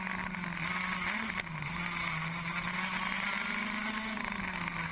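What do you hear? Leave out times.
Racing kart engine at full race pace, heard from onboard.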